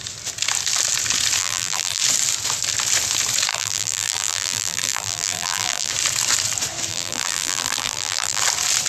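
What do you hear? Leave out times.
Dry cement-and-sand clumps crumbled and crushed by hand, a dense gritty crackling and crunching as the pieces break and the grains fall and sift through a plastic colander.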